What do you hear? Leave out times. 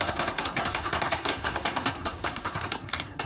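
Two metal spatulas rapidly chopping and tapping on the frosted steel cold plate of a rolled-ice-cream pan, mixing ice cream base as it freezes.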